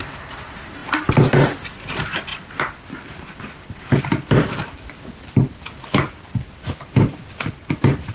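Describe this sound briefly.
Plastic floor-tool head of a Henry vacuum cleaner being handled and taken apart by hand: scattered sharp clicks and knocks of plastic parts.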